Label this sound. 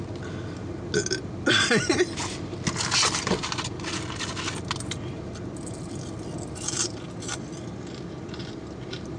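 burp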